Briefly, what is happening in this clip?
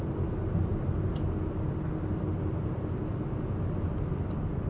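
Interior noise of a moving car: steady engine hum and tyre rumble on a snow-dusted road, heard from inside the cabin.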